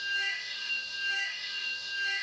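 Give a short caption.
A die grinder with a V-groove router bit runs with a high, steady whine as it cuts grooves into a square wooden rosette blank spinning in a metal lathe.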